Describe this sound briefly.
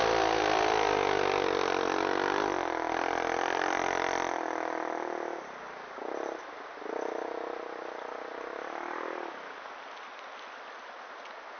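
Honda 400EX sport quad's single-cylinder four-stroke engine being ridden, revving up and down with the throttle.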